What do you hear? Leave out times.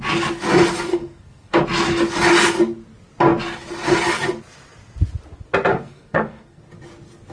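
A hand rubbing briskly over a solid birch board. It starts with a quick run of small scratchy ticks.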